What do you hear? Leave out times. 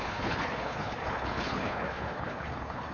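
Steady road traffic noise from cars and a city bus driving past on a multi-lane road, with a deeper rumble now and then as heavier vehicles pass.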